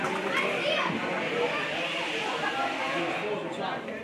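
Many voices shouting and calling over one another, spectators and young players, in an ice hockey arena.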